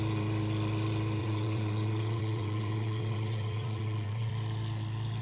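Lamborghini Aventador's V12 idling steadily, heard close behind its exhaust.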